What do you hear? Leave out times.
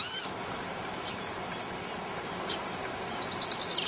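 Icterine warbler singing.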